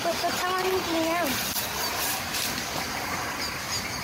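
A faint, high voice calling out with drawn-out, gliding notes in the first second and a half, then only quiet outdoor background.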